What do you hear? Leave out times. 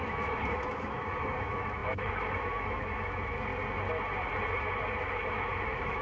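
President Lincoln II+ CB transceiver on AM, its speaker giving out a steady rush of static and interference from the 27 MHz band.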